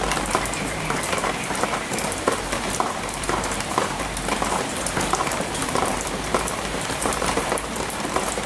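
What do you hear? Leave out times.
Rain falling on rattan leaves: a dense, steady patter of many small drops.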